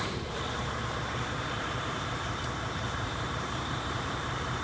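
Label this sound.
truck engine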